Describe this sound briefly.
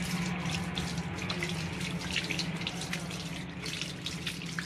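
Water running from a tap into a washbasin, splashing and spattering as radishes are rinsed and rubbed clean under the stream by hand.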